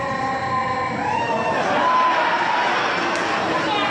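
Audience cheering and whooping at a live show, growing louder about halfway through.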